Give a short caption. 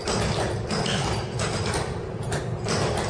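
Clogging steps on a hardwood floor: the shoes' taps click sharply in quick rhythmic groups, with brief pauses between the groups.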